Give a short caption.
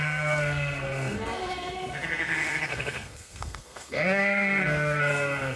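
Zwartbles sheep bleating.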